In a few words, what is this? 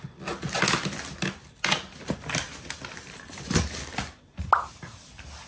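packing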